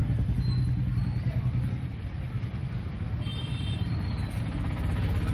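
Street noise: a steady low rumble of road traffic with faint, indistinct crowd voices, and a brief high-pitched tone about three and a half seconds in.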